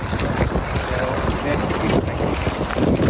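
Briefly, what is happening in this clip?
Wind buffeting the microphone: a loud, gusty low rumble that rises and falls throughout.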